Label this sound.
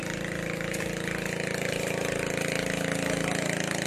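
engine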